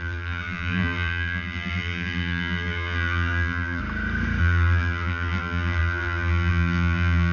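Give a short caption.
ATV engine running as the quad climbs a rocky trail.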